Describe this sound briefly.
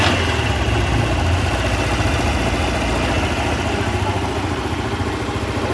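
Fuel-injected scooter engine idling steadily and evenly, its idle air control valve just reset so the abnormally high idle is gone.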